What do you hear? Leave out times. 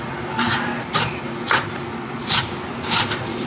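Kitchen knife cutting carrot on a wooden cutting board.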